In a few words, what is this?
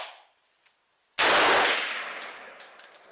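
rifle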